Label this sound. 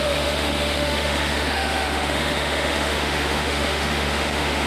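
tractor engine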